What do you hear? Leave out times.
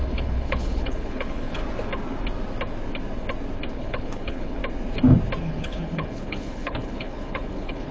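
Car driving along a road, heard from inside the cabin through a dash camera: steady engine and tyre noise that slowly grows quieter.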